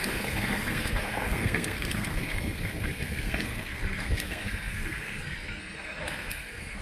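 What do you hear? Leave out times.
Mountain bike rolling downhill on a dirt trail: wind rushing over the bike-mounted microphone and tyres rumbling over the ground, with scattered sharp clicks and rattles from the bike.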